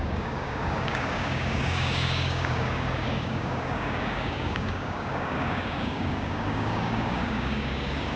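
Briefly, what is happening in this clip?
Team support cars with bicycles on their roof racks driving past one after another, engines running and tyres on tarmac, each pass swelling and fading.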